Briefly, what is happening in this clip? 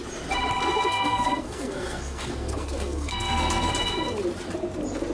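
A loft full of Pakistani high-flying pigeons cooing together, many overlapping coos.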